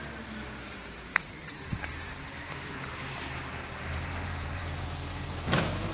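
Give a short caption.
Garbage truck's diesel engine running steadily as it drives slowly along the street.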